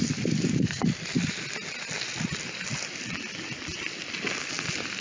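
Steaks sizzling on a hot slate over an open wood fire, a steady hiss with a few faint pops.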